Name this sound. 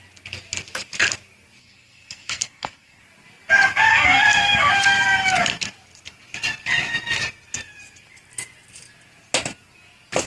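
animal call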